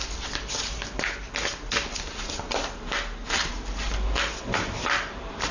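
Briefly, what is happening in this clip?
A deck of tarot cards being shuffled by hand.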